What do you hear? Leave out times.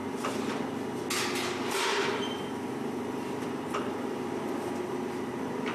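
Daub Slim vacuum dough divider running with a steady hum from its vacuum pump.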